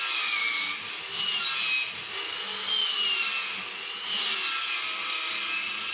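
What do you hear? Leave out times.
Table saw ripping long wooden strips faced with HPL laminate.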